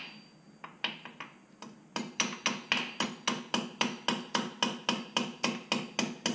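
Small hammer tapping a brake-pad retaining pin through a C7 Corvette Stingray's brake caliper, driving it through the pads and the spring retainer. A few taps with short pauses, then a steady run of light metallic taps about four a second from about two seconds in.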